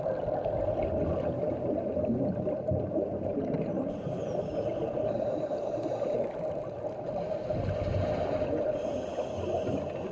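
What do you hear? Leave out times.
Bottlenose dolphins heard underwater.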